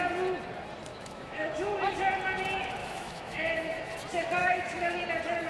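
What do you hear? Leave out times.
Raised voices shouting and calling, echoing in a large sports hall, with a few sharp knocks.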